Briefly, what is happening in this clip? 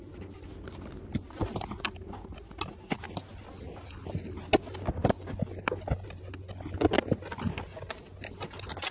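Front footwell carpet of a Mercedes C-Class W206 being pulled up and handled, rustling and scraping with many irregular short clicks and knocks.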